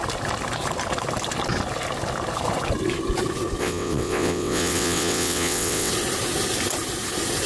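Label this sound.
boiling soup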